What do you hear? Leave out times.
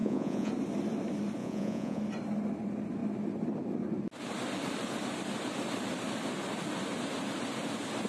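Pilot boat's engines running with water rushing along the hulls as the boat pulls away from the ship's side, a steady low rumble.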